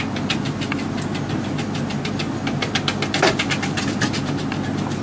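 Splayed, nearly dry watercolour brush dabbing and scuffing paint onto textured paper: a run of quick, light scratchy taps, several a second, with one sharper click about three and a half seconds in.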